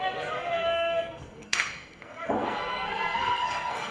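Long, drawn-out shouts from voices at the field, then, about two seconds in, a single sharp crack of a metal baseball bat hitting the pitch. Loud sustained shouting follows as the ball is put in play.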